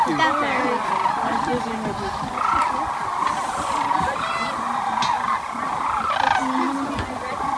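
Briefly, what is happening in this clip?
A large flock of sandhill cranes calling: a dense, steady chorus of many overlapping calls.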